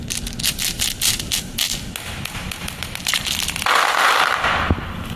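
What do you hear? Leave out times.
Glass and plastic marbles clattering against each other and the plastic bed of a toy dump truck as a hand scoops and stirs them.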